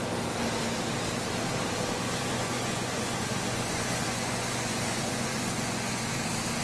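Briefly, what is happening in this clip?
Heavy harvest machinery running steadily: a diesel engine drone over a broad hiss.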